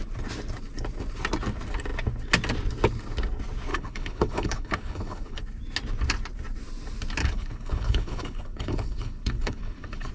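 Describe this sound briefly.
Hands handling hard plastic overhead-console trim and a thin cable: irregular clicks, taps and rustles as the wire is fed through a drilled hole and pulled down, over a steady low hum.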